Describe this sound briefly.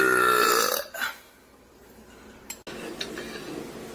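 A woman belching repeatedly: a series of loud burps.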